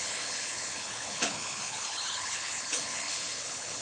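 Steady broad workshop hiss with two sharp metal clanks about a second and a half apart, the second fainter, from rough-cast gears hanging in crane chains as they are handled.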